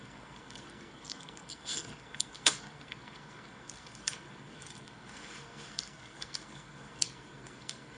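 Close-up eating sounds of spaghetti being chewed: faint chewing and wet mouth clicks, with one sharp click about two and a half seconds in. Near the end come small clicks as a plastic drink-bottle cap is twisted open.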